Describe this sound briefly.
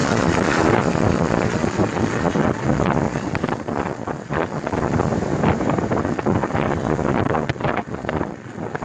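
Wind buffeting a phone microphone in gusts, with people's voices underneath.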